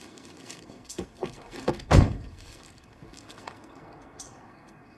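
Car door handled with a few light knocks, then slammed shut with one heavy thunk about two seconds in; a few faint ticks follow.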